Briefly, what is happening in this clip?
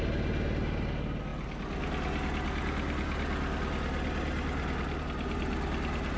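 Mercruiser 140 sterndrive engine, a 3.0-litre four-cylinder, running steadily with no revving, its loudness dipping slightly a few times.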